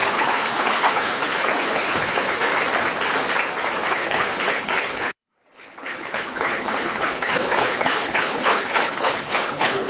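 Audience applauding steadily. After the sound cuts out for a moment about halfway through, the applause turns into rhythmic clapping in unison, about three claps a second.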